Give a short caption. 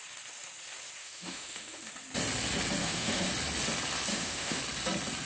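Torn cabbage leaves with chili stir-frying in a hot oiled pan: steady crackling sizzle with the rustle and scrape of a spatula turning the leaves.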